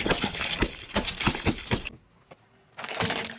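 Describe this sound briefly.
Plastic bottles and packaging crushed under a slowly rolling car tyre.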